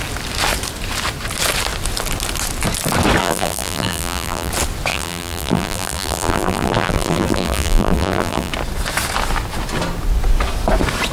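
Footsteps on grass and gear being loaded into an inflatable dinghy: rustling of a bag and crinkling of a plastic water jug, with scattered knocks and clicks as things are set down in the boat.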